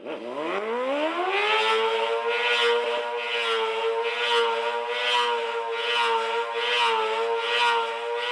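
Sport motorcycle engine revving up about half a second in and held at high revs through a burnout, then the revs dropping away just before the end. Over the engine, the spinning rear tyre makes a rushing noise on the asphalt that swells and fades about once a second.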